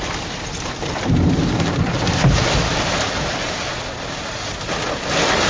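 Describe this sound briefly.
Heavy rain and wind of a tornado-producing thunderstorm beating on a car, heard from inside the car: a steady rushing that swells in gusts.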